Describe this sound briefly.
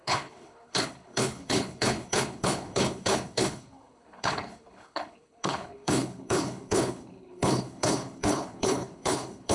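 Hammer blows on a metal licence plate, knocking it flat to straighten the dents around its screw holes.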